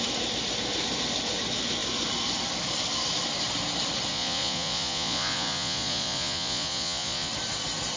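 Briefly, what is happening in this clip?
Large vertical bandsaw sawing lengthwise through a log: a steady, loud machine noise with a strong high hiss from the blade in the wood.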